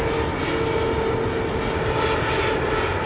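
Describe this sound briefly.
A United Boeing 777-300ER's twin GE90 turbofan engines on final approach to land: a steady jet rumble with an engine whine that slowly falls in pitch.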